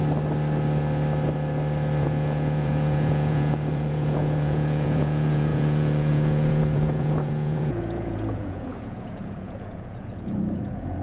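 Outboard motor pushing a small boat at steady speed, with wind on the microphone. About seven and a half seconds in, the engine note drops lower and quieter, then rises again a few seconds later and holds steady.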